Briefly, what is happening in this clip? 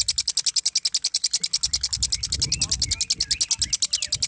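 Fischer's lovebird singing a long, unbroken 'ngekek'.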